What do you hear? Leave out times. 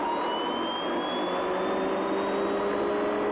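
Helicopter turbine engine heard from inside the cabin.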